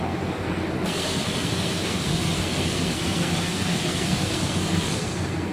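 Steady factory machinery hum, with a hiss of air that starts abruptly about half a second in and fades out near the end as the palletizing robot's vacuum gripper grabs and holds a door panel.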